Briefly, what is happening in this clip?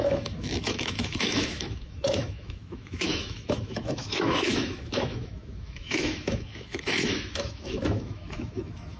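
Watermelon rind and flesh cracking and tearing as the melon is broken apart by hand: a run of irregular sharp cracks and crunches, some louder than others.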